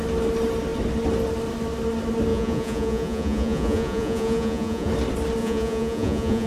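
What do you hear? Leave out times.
Inside a KuMoHa 61 old-type JNR electric railcar running hard up a grade, heard from the cabin. There is a steady motor-and-gear hum over the rumble of the wheels, with scattered rail-joint clicks.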